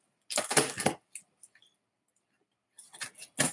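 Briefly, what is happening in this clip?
Knife cutting through the packing tape and cardboard of a shipping box.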